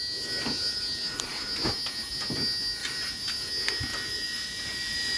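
Ferrex cordless rotary tool with a felt buffing tip running free at speed: a faint, steady high-pitched whine that cuts off suddenly near the end as it is switched off.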